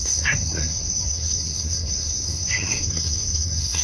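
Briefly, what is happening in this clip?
Steady high-pitched insect chorus buzzing without pause, with a few faint ticks and rustles.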